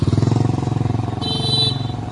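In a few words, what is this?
motorcycle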